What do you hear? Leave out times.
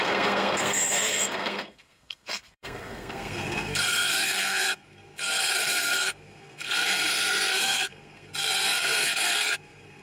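A drill press cuts into a steel part in two short bursts with a thin high squeal.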